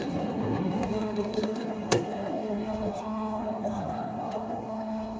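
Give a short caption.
Boat engines running.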